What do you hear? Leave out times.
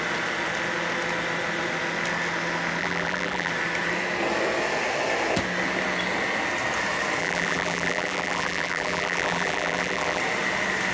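Shark Professional Lift-Away upright vacuum running with a steady motor whine.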